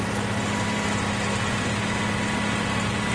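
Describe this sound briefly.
Steady, loud drone of a tractor engine and PTO-driven machinery as a forage box's beaters and conveyor unload chopped haylage.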